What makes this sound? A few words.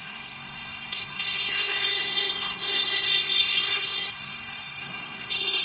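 rotary tool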